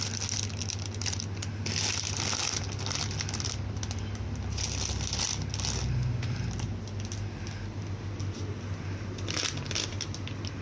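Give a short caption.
Plastic packaging crinkling and rustling in irregular bursts as a hand handles bagged squishy toys on a wire rack, over a steady low hum.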